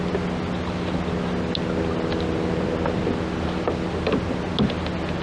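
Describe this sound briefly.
Fishing tackle being handled on a plastic kayak as a small fish is lifted aboard: a few sharp, separate clicks and knocks.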